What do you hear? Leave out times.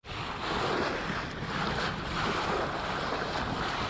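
Wind buffeting the microphone with water rushing past the hull of a sailing yacht under sail.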